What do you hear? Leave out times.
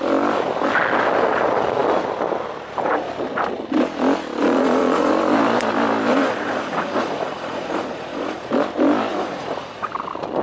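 2013 KTM 350 EXC dirt bike's four-stroke single-cylinder engine revving up and down under changing throttle as it rides over rough dirt trail, with the clatter of the bike over the ground.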